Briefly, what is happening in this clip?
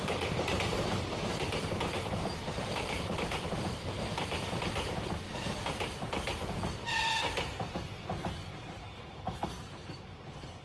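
Freight train running past, its wagon wheels rumbling and clattering steadily over the rail joints.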